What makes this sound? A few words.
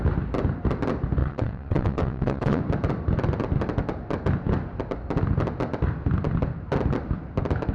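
fireworks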